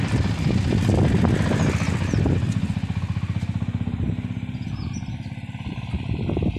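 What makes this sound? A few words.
engine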